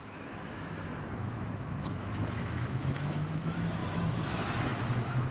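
Škoda Fabia hatchback's engine revving as the car drives a tight cone course, the pitch rising for a second or two about halfway through and then dropping back.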